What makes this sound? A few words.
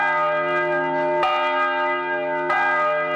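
church bell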